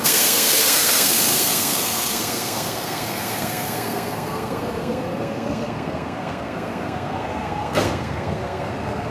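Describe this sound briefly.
Electric train sounds at a station platform.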